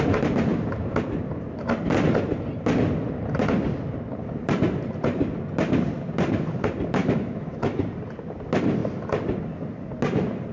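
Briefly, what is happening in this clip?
Aerial firework shells bursting in a display, sharp bangs one after another over a low rumble.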